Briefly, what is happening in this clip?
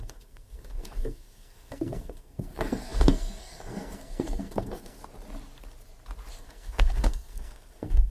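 Shrink-wrapped cardboard trading-card boxes being handled and stacked: irregular knocks and taps as boxes are set down on one another, with crinkling and sliding of the plastic wrap.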